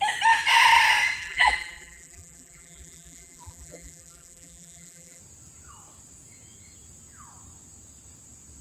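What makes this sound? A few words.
rooster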